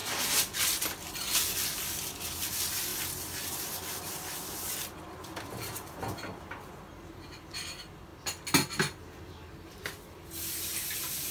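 Water running in stretches, like a tap, with a sharp knock about eight and a half seconds in and a voice humming near the end.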